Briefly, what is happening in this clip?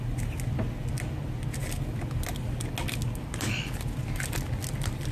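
Fingers picking and scratching at the plastic shrink wrap on a small toy canister: a run of light clicks and crinkles.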